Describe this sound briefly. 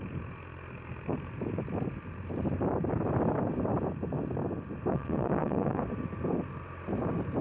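A Fiat 480S tractor's three-cylinder diesel engine running steadily under load as it drives a 48-blade rotavator through dry soil, with irregular gusts of wind buffeting the microphone.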